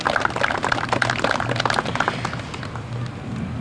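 Light, scattered applause from a small outdoor audience that thins out and fades after about two and a half seconds.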